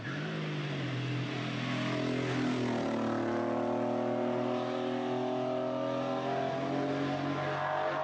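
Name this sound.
car engine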